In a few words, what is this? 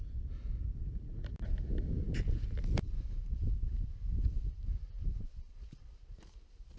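wind noise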